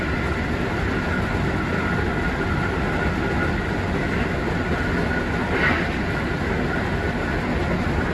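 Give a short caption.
Kintetsu 'Urban Liner' limited express electric train running on the rails, heard from the driver's cab.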